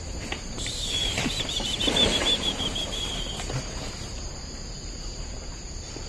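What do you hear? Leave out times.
Rainforest ambience: a steady high-pitched insect drone, like crickets or cicadas, throughout.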